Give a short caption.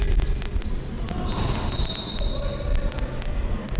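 Basketball bouncing on a hardwood gym court, a string of sharp thuds ringing in a large hall, with players' voices calling out.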